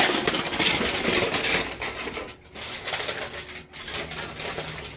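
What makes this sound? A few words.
aluminium foil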